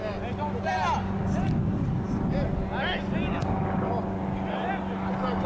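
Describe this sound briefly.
Soccer players shouting and calling to each other on the field over a steady low engine hum, with a few short knocks.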